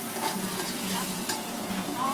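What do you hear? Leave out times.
Minced chicken and sauce sizzling in a hot wok while a metal spatula stirs it, with the spatula clicking and scraping against the wok now and then.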